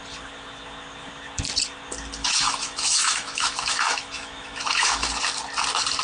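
A trading card pack's wrapper being torn open and crinkled by hand, an irregular crackling that starts about one and a half seconds in with a soft knock and runs on in uneven bursts.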